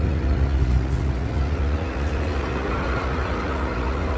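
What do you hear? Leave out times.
A steady machine hum with an uneven low rumble underneath.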